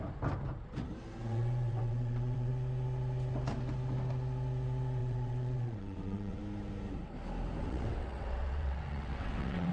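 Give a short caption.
Refuse truck's diesel engine running under load, its pitch holding steady and stepping up and down several times.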